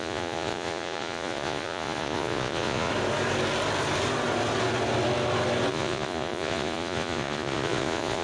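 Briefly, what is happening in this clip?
A pack of dirt late model race cars running laps together, their V8 engines blending into one steady, loud sound.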